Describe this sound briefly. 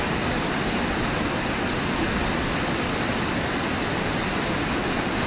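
Steady, even rush of river water pouring over a low waterfall.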